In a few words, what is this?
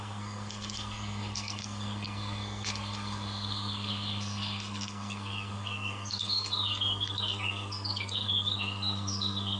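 songbird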